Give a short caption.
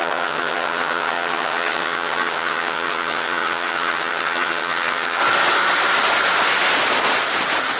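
ATV engines accelerating hard.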